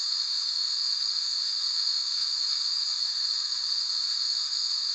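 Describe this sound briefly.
Steady white-noise hiss, unchanging throughout, high-pitched and bright with little low end.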